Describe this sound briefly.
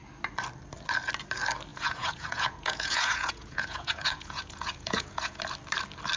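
A metal spoon stirring and mashing thick, wet spice paste in a bowl, with rapid irregular clicks and scrapes against the bowl. There are a couple of short pauses.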